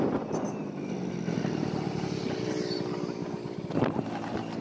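Motorcycle engine running while riding along a road, with a steady engine note clearest in the middle. A brief knock sounds about four seconds in.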